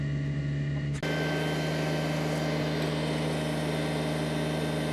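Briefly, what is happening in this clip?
John Deere 755 compact tractor's three-cylinder diesel engine running steadily.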